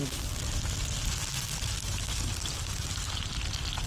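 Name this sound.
frying fish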